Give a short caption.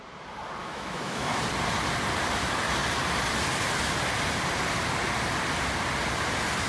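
Tokaido Shinkansen bullet train passing through a station without stopping, at reduced speed under a 200 km/h limit.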